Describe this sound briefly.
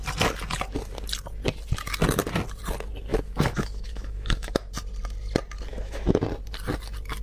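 Hard ice chunks being bitten and chewed, a close, loud crunching and cracking of ice that goes on without a break.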